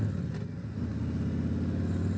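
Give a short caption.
Harley-Davidson Tri-Glide trike's V-twin engine running steadily on the road.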